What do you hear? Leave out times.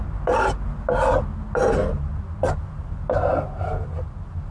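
Knife blade scraping across a wooden cutting board, pushing chopped tomato into a metal dish.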